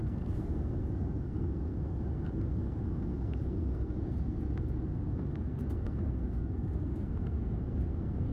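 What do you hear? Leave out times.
Boeing 787-9's engines heard from inside the cabin as a steady, loud rumble with a faint steady whine.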